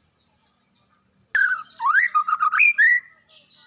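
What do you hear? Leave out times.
White-rumped shama (murai batu) singing.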